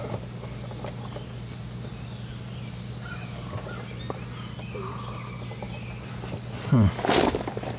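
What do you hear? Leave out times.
Outdoor ambience: a steady low hum with faint bird chirps and small handling clicks.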